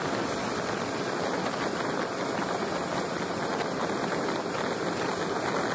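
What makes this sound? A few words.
boat engine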